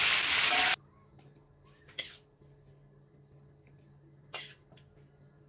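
Salted fish and chilies sizzling loudly in a wok while a metal spatula stirs. About a second in, the sizzle cuts off suddenly. What follows is quiet, with a faint low hum and two short knocks of the metal spatula as the fish is scraped out of the wok into a bowl.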